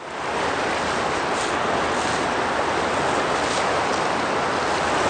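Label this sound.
river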